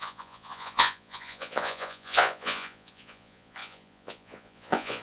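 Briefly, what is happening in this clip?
Small metal hand tools and plastic model-kit parts clinking and clattering as they are picked up and set down on a workbench: an uneven string of sharp clicks and short rattles.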